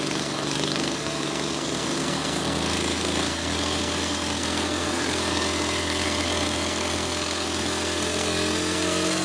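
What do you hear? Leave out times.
Maruyama BIGM KC26 26cc two-stroke brush cutter engine idling.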